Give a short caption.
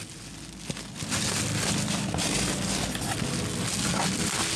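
Bubble wrap around a replacement laptop keyboard crinkling and rustling in irregular bursts as it is handled, with a few sharp clicks early on.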